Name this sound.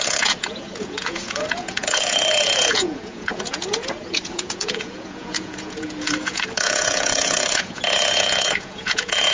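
hammer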